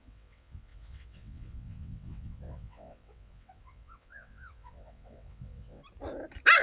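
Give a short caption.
Australian kelpie puppies play-fighting.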